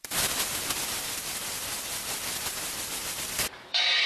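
Steady hiss of a gas torch heating a nut welded onto a seized broken bolt, starting suddenly and cutting off suddenly after about three and a half seconds. A brief loud sound follows near the end.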